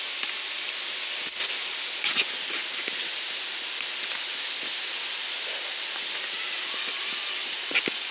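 Rushing, churning water of a raft ride's rapids channel as a steady hiss, with a few sharp clicks and knocks, the loudest just under one and a half seconds in. A faint high whine joins in the second half.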